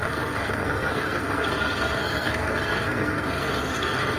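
Small hobby lathe running steadily with its chuck spinning while a boring bar takes a light pass to enlarge a bore, giving an even mechanical hum with a higher whine above it.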